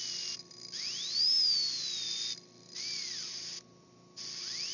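Paasche AB turbo airbrush running on compressed air: a hiss of air cut off three times as the air valve is let go, with the whine of its small turbine wheel climbing steeply in pitch each time the air comes back on and sinking again as it runs. It spins up once more near the end.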